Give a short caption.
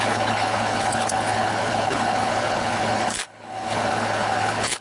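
MIG welder tack-welding mild steel strips to a square steel tube.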